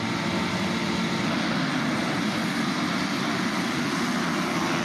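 A full field of motocross bikes at high throttle, launching off the start gate together: a loud, dense mass of engine noise with no single bike standing out.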